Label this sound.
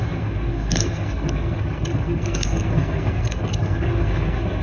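scissors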